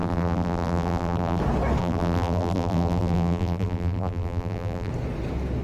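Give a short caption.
Motor vehicle engines running close by.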